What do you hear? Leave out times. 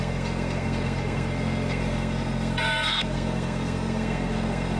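Steady low diesel engine drone.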